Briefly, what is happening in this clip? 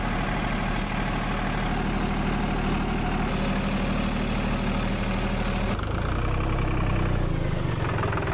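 Tractor engine idling steadily, its sound changing abruptly a few times.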